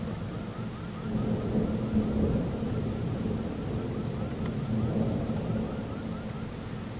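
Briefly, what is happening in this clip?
Rolling thunder from a supercell thunderstorm, rumbling in several long swells over steady rain.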